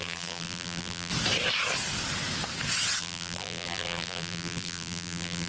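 Thick curry gravy sizzling in a pan while a spoon stirs it, scraping and sloshing in repeated strokes.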